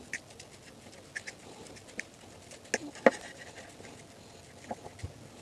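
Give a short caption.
A metal fork clinking and scraping against a ceramic plate while mashing hard-boiled eggs: irregular sharp clicks, coming in quick clusters at times.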